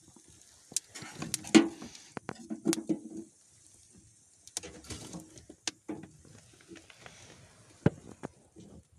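Plastic sheeting rustling in broken bursts, with scattered sharp clicks and knocks; the loudest knocks come about one and a half seconds in and again about seven and a half seconds in.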